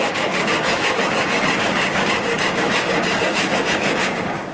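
Saw cutting through a stick of ash wood in quick, even back-and-forth strokes, easing off near the end as the cut goes through.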